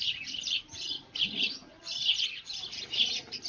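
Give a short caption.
Many small birds chirping rapidly and without pause, a dense, high-pitched chatter.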